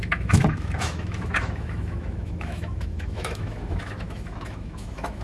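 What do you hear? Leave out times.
Wooden wardrobe doors being pulled open, with a series of short clicks and knocks from the handles and hinges.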